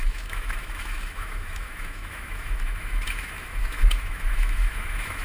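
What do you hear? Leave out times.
Wind rumbling on a helmet camera's microphone over the rattle and tyre noise of a mountain bike descending a dirt trail. It grows louder as the bike picks up speed.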